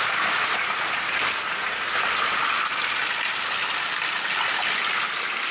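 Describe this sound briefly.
Heavy rain falling steadily on a concrete yard and potted plants, with roof runoff pouring down and splashing into plastic buckets.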